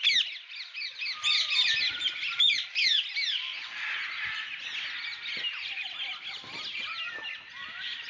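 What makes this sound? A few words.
parakeet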